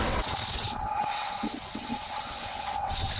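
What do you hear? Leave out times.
Electric motor and propeller of an RC plane running on the ground.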